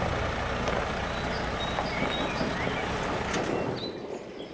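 Concrete mixer truck's diesel engine running steadily, with a low hum and a few sharp clicks. Near the end the engine sound drops away, leaving a quieter background with faint bird chirps.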